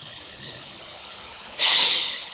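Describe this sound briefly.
Compressed air hissing at a plasma cutting machine.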